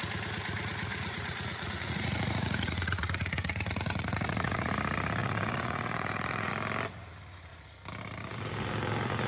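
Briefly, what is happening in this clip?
Indian 101 Scout's 0.75 liter V-twin motorcycle engine running, rising and falling in pitch several times as the throttle is opened and closed.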